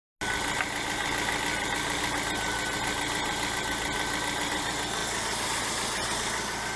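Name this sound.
car engine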